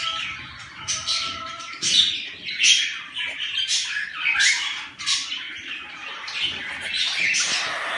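Young cockatiel chicks giving harsh, raspy squawks in quick succession, about one to two calls a second.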